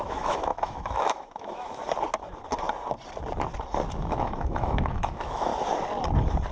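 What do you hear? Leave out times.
Hockey skate blades carving and scraping across outdoor rink ice as the skater carrying the camera skates, a continuous rushing scrape with a low rumble under it.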